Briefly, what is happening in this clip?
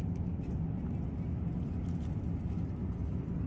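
Steady rumble and hiss of an Airbus A350-900's cabin in flight, engine and airflow noise, with a few faint crinkles of plastic wrap and foil as a meal tray is unwrapped.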